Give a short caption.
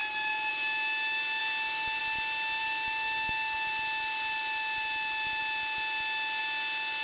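Fidget spinner driven by a jet of compressed air from a long nozzle.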